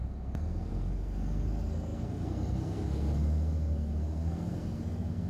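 Volvo B7RLE bus's D7C six-cylinder diesel engine running under load, heard from inside the saloon, its pitch rising about two seconds in as the bus picks up speed. The exhaust is blown, giving the engine a loud, rough note. A single sharp click comes about half a second in.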